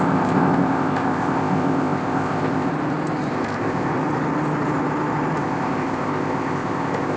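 Cabin noise of an Airbus A320-232 in cruise, heard inside the cabin near the wing: a steady rush of airflow with an even hum from its IAE V2500 turbofan engines.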